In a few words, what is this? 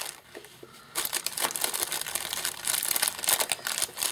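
plastic packaging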